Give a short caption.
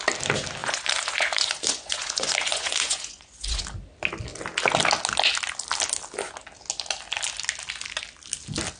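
Thick, glossy slime with small beads mixed in, being squeezed, folded and stretched by hand: a run of irregular sticky crackles and pops, with a few short pauses.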